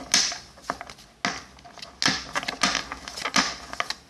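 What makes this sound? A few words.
trading cards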